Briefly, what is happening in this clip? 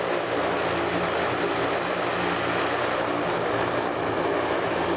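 Zeppelin NT airship's propellers and piston engines running steadily close overhead.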